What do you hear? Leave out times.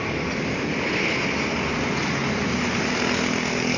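Rebel 125 twin-cylinder motorcycle engine idling steadily and evenly.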